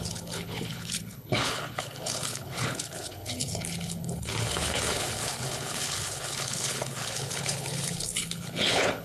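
Hands crumbling and squeezing crunchy, chalky glitter-bomb clumps, a run of crunching and crackling as the lumps break and the powder falls. There is a sharper crunch about one and a half seconds in and a louder one near the end.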